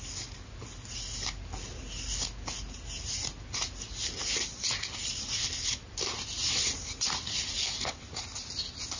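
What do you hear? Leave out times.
A stack of small printed paper stickers being shuffled and leafed through by hand, with many quick paper flicks and rustles.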